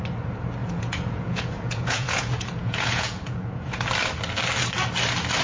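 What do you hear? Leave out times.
A plastic wrapper crinkling as it is handled.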